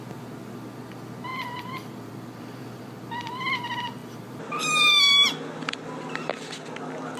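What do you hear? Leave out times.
A cat meowing over and over: a run of short, faint mews.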